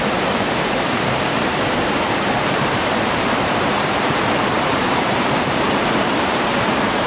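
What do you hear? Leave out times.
Mountain stream flowing over rocks and small cascades, a steady, even rush of water.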